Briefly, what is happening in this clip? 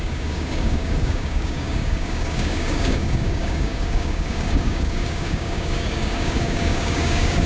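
A vehicle driving on a wet, rough dirt road, heard from its open side window: a steady low rumble of engine, tyres and wind, with a faint steady whine above it.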